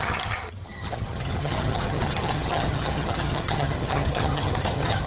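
Iron-shod hooves of a team of heavy draft horses clip-clopping on a paved street as they pull a carriage: an uneven run of many sharp hoofbeats over a low rumble.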